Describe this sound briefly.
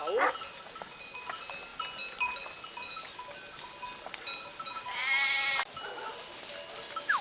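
A grazing flock of sheep bleating.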